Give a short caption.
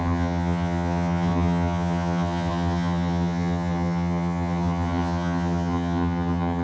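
Road traffic noise from cars passing close by, a steady rumble that swells and fades several times as vehicles go past.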